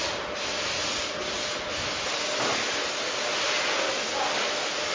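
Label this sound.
factory ambience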